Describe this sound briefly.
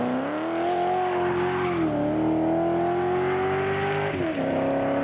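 2002 Ford Falcon Pursuit 250 ute's V8 engine, driven hard as a rally car. It accelerates through the gears, its pitch climbing on each gear and dropping at every upshift, over several runs.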